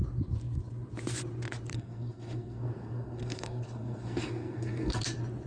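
A 1987 Alaska 42-inch ceiling fan running, its motor giving a steady low hum, with scattered sharp clicks and crackles over it, the loudest about five seconds in.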